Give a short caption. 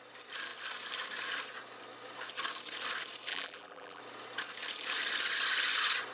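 Bridgeport milling machine's spindle running steadily while a drill bit cuts into a steel disc.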